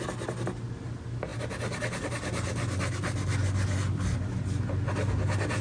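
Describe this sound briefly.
Black wax crayon rubbing steadily back and forth on paper as an area is coloured in: a scratchy rasp.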